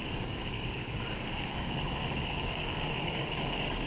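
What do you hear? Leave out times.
Model Class 08 diesel shunter hauling a transfer freight along the track: a steady high whine from its small electric motor and gears over the rumble of wagon wheels on the rails, heard close up from on board the train.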